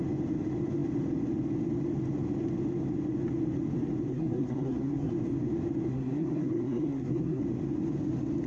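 Steady cabin noise of a jet airliner in flight, heard from a window seat: an even, unchanging mix of engine and airflow noise, strongest in the low range.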